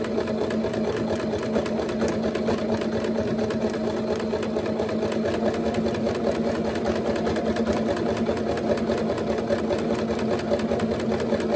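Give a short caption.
Singer Starlet 6680 sewing machine stitching a wide decorative embroidery stitch through layers of fabric and wadding. It starts up at once and runs at a steady speed with a fast, even needle rhythm, not labouring on the thick layers.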